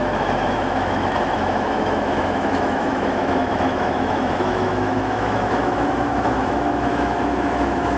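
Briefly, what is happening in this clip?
Regional train idling at the platform: a steady engine hum with a fast low pulsing underneath.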